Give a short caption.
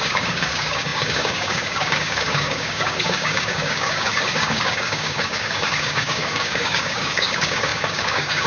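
Steady rush of water pouring into a swimming pool, churning the surface.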